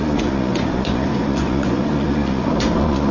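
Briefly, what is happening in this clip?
Steady electrical hum of room tone, holding several even tones, with faint scattered clicks and rustles of hands and clothing as a person signs.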